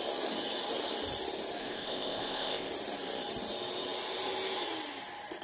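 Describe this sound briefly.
Electric hand mixer running, its beaters whirring through thick cake batter in a glass bowl. The noise is steady.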